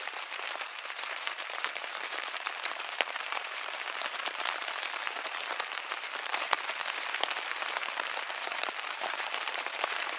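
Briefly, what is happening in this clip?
Rain falling.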